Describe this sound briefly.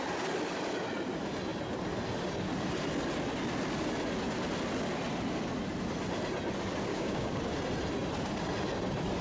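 Mixed freight train cars (tank cars, hoppers, boxcars) rolling past close by at speed: a steady loud rumble and clatter of steel wheels on rail, with repeated clacks as the wheelsets go by.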